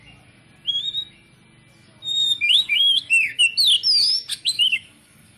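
Oriental magpie-robin singing. A short rising whistle comes about a second in, then a loud run of quick, varied sweeping notes lasting about three seconds.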